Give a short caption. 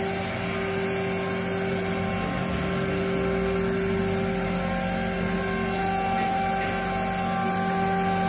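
CNC router spindle running steadily as its bit cuts the outer perimeter of a sign from sheet material: a steady whine over a constant hiss.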